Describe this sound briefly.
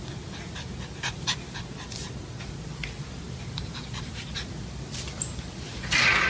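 Small fluffy puppy panting close by.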